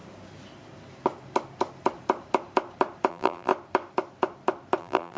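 Chef's knife chopping carrot into fine julienne strips on a plastic cutting board: an even run of sharp knife taps against the board, about four a second, starting about a second in.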